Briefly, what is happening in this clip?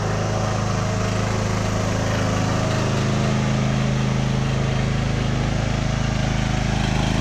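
Cub Cadet LT1018 riding lawn mower's engine running steadily as the tractor drives along.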